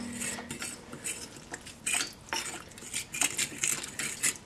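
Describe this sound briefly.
A whisk clinking and scraping against a ceramic bowl while stirring chickpea-flour batter, in quick irregular clicks.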